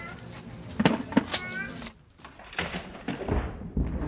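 A few sharp cracks of a model bridge giving way, with brief voice exclamations. The sound then turns slowed-down and muffled, with a deep low thud near the end as the bridge collapses in the slow-motion replay.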